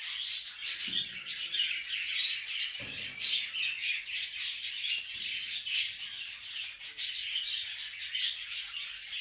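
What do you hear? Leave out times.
Dense, continuous chirping and chattering of many caged small birds.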